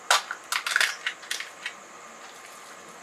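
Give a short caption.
Crisp fried puri shell crackling as fingers break a hole in its top.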